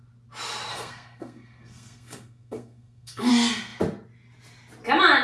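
A woman breathing hard and grunting with effort while holding a plank: a heavy exhale about half a second in, then a strained grunt about three and a half seconds in, followed at once by a thump on the mat, and a groan near the end.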